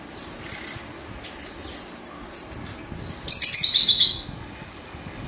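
Java sparrows chirping: a loud, rapid run of high chirping notes about three and a half seconds in, lasting under a second, with a few fainter chirps before it.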